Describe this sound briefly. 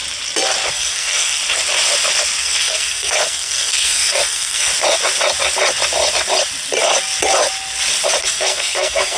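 Ground lentil paste sizzling as it fries in hot oil in a metal kadai.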